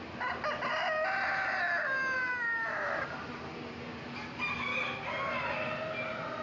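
Roosters crowing: a long crow starts about half a second in and drops in pitch at its end, and a second crow comes about four and a half seconds in.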